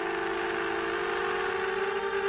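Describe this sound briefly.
FPV quadcopter's motors and propellers whining, heard through the onboard camera.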